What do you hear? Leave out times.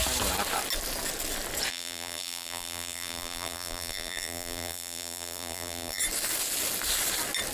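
Frying in a hot pan.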